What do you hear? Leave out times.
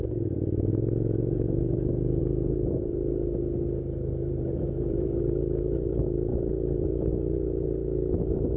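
Honda NC700's parallel-twin engine running as the motorcycle rides on a dirt road.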